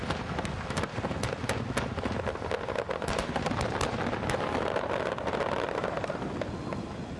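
Aerial fireworks shells bursting in quick succession: a dense run of sharp bangs and crackles over a continuous rumble.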